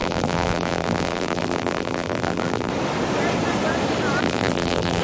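Steady rush of a fast-flowing river channel, its current rippling and lapping at the sand edge, with some wind on the microphone.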